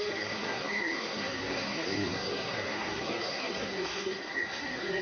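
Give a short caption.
Oreck XL upright vacuum cleaner running on carpet: a steady high whine over a low hum that comes and goes as it is pushed back and forth.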